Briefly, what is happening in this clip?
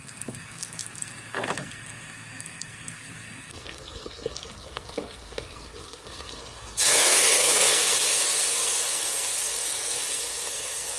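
Tempering of cumin seeds and whole dried red chillies sizzling in hot oil in a frying pan, with a few sharp pops.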